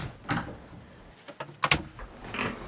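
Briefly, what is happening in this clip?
Large cardboard shipping boxes set down onto a couch.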